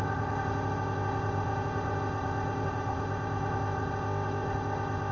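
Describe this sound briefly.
Steady low rumble of a diesel-hauled passenger train rolling past.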